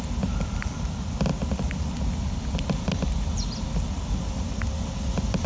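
A mole eating from a plastic food bowl: small irregular clicks and crunches, a few a second, over a steady low rumble.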